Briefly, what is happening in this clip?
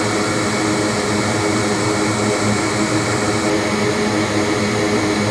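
Steady whirring hum of bench equipment running, fan-like.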